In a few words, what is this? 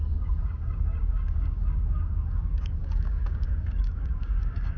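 crow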